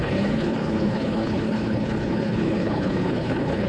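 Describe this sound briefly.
Tecumseh Snow King 5 hp single-cylinder engine of a Craftsman 522 two-stage snowblower running steadily.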